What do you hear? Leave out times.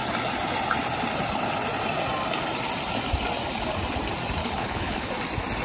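Steady rushing and splashing of swimming-pool waterfalls and fountain jets pouring into the water, with an uneven low rumble underneath.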